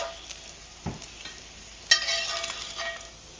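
Butter sizzling in a cast iron skillet while a metal spatula scrapes the pan and clinks against the plates as fried cheese slices are lifted out; the sharpest clink comes about two seconds in.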